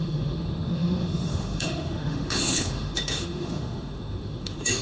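Knife blade clinking faintly against a porcelain plate while cutting a slice of soft sponge cake: a few small clicks, the loudest near the end.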